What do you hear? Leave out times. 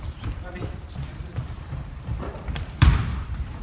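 Basketball dribbled on a hardwood gym floor, echoing in the large hall.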